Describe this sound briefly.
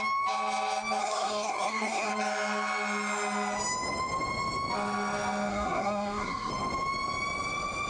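Fire engine siren wailing.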